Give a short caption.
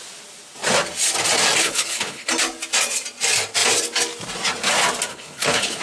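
Thin sheet-metal wood stove and stovepipe sections being handled and fitted together: repeated knocks, clatters and scraping rubs of light metal.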